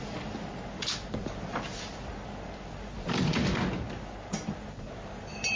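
A sharp knock about a second in, then a louder cluster of knocks and clatter about three and a half seconds in. Near the end, bell-like chimes begin.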